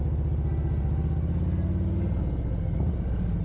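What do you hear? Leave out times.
Harley-Davidson Street Glide Special's Milwaukee-Eight 114 V-twin engine running at low road speed, a steady low engine note picked up by a camera mounted on the bike.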